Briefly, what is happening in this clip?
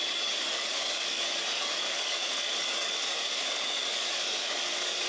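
Electric hand mixer running fast with a cardboard paper towel roll on its whisk attachment, winding yarn: a steady motor hum with a high whine.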